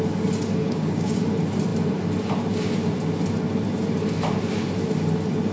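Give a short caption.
Steady low hum in a kitchen, with a few light metallic clinks from pots, a colander and a metal bowl being handled.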